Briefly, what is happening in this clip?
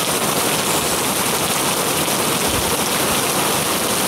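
Heavy rain falling steadily, an even hiss with no break.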